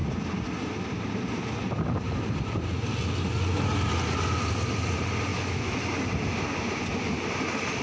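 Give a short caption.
Steady rumble of a moving passenger train's carriage running on the rails, with wind from the open window buffeting the microphone.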